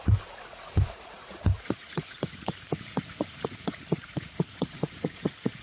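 Wooden pole rammed down to tamp loose earth. First three heavy, dull thuds come about two-thirds of a second apart, then a quicker run of lighter knocks, about four a second and speeding up.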